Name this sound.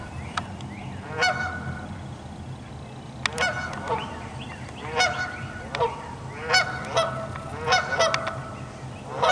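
goose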